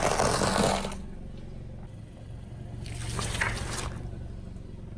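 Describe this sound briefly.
A car tyre rolling over objects on concrete and crushing them, with long stretches of crunching and cracking.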